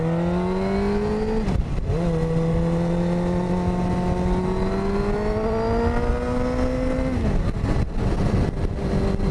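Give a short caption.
Suzuki GSX-R sport bike's inline-four engine accelerating through the gears.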